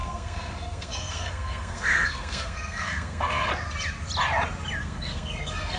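Birds chirping and calling: short, quick chirps with a few harsher calls about one and a half, three and four seconds in.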